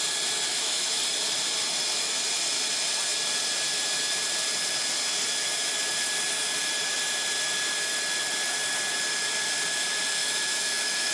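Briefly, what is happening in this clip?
Mitsubishi F-2's General Electric F110-GE-129 turbofan running steadily on the ground in an engine run-up: a loud, unchanging rush of jet noise with a steady high-pitched whine.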